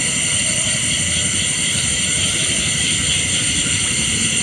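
Small boat's motor running steadily.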